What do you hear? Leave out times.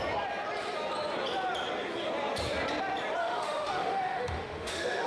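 Basketball bouncing on a hardwood gym floor, with players' feet thudding, under steady crowd chatter echoing in a large gym.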